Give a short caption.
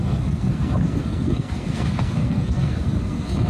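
Wind noise on the microphone over choppy open water, a steady low buffeting with water lapping and a few faint taps.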